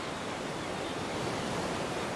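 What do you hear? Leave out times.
Sea waves washing in, in slow surges.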